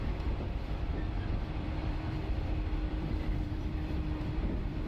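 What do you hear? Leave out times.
Running noise heard inside the motor car of a JR 115-series electric train at steady speed. Wheels and track make a loud, even rumble, with a steady tone held above it.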